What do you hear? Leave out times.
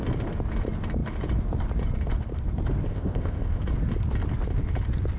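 Rapid, steady hoofbeats of a Standardbred harness horse on a dirt track, heard from the cart behind it, over a loud steady low rumble.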